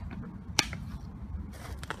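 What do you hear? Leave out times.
Scattered small clicks and rustles.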